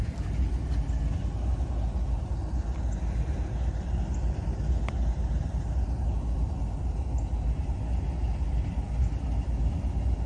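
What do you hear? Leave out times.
Steady low outdoor rumble with no clear events in it.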